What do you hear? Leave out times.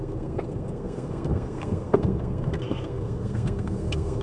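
VW Crafter camper van's engine running steadily at low speed, heard from inside the cab, with scattered light clicks and ticks.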